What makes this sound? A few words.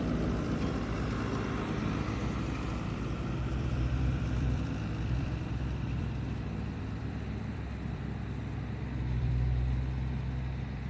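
truck engine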